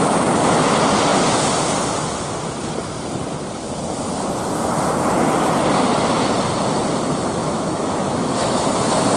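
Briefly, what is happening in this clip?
Ocean surf breaking steadily on the beach, swelling and easing.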